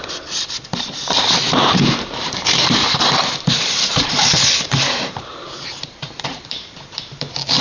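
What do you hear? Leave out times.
Small knife slitting the packing tape on a cardboard mailing box, with scraping, tearing and rustling as the box is worked open.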